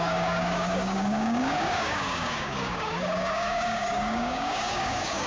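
Drift car sliding in circles with its rear tyres spinning and screeching while the engine is held at high revs. The revs rise and fall several times as the driver works the throttle.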